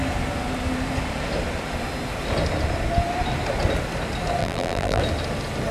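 2000 BT RRB-2-15 electric reach truck driving and turning on concrete: its electric drive whines, rising and falling in pitch as it speeds up and slows, over a low rumble.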